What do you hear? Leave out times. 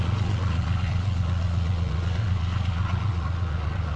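Diesel freight locomotives running as a tank-car train passes close.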